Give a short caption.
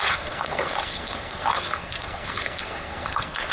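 Shallow water sloshing and splashing in scattered short bursts as someone wades through it and works a basin in it.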